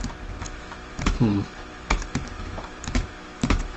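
Computer keyboard keystrokes: a handful of separate key presses at an irregular, unhurried pace while code is being edited, with a short hummed 'hmm' about one and a half seconds in.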